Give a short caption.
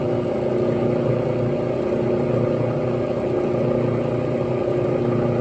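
Bridgeport Series 1 milling machine running steadily, its spindle turning without cutting, giving an even hum with several steady tones.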